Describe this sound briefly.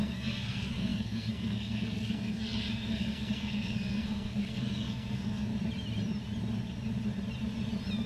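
A large colony of gulls calling, many short wavering cries overlapping, over a steady low engine drone.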